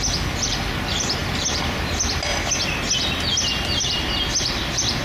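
A small bird chirping over and over, short falling chirps about twice a second, over a steady low background rumble. A single click comes near the middle.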